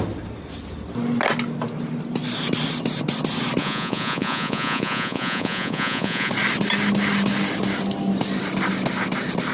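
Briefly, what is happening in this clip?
Metal parts of a comb-binding machine clinking and scraping as they are handled and set down on a wooden board.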